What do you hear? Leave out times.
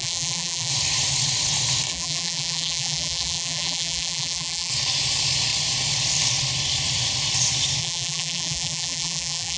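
Slices of wild boar tongue frying in oil in a pan.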